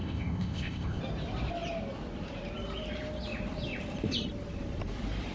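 Birds chirping: several short, high chirps that drop in pitch, clustered in the middle and again near the end, over a low steady background noise.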